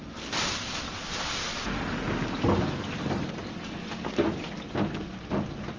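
Spicy fish-cake skewers simmering in a steaming steel tray of red broth, with a loud hiss for about a second near the start that cuts off sharply. After it come scattered clicks and knocks of the wooden skewers being handled.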